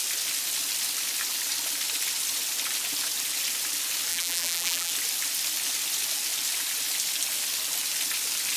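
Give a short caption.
Small forest waterfall pouring down a mossy boulder and splashing onto the rocks and pool below: a steady, even hiss of falling water.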